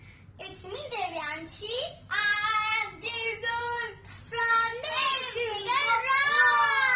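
Two children singing together in high voices, in short phrases with a longer held phrase near the end.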